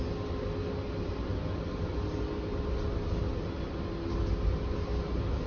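Inside a New Flyer XE40 electric bus under way: steady low rumble of the ride with a faint steady hum from the drive. A few light knocks and rattles come in over the last couple of seconds, as the rumble grows a little louder.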